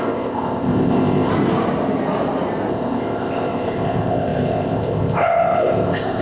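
A dog barking and yipping in high-pitched calls as it runs an agility course, louder in the second half.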